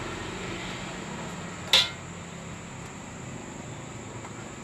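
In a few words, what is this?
wok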